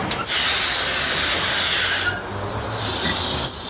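Steam hissing from the replica Stephenson's Planet locomotive as it is braked to a stop. A loud hiss lasts about two seconds and cuts off sharply, then a softer hiss carries on with a faint thin high tone.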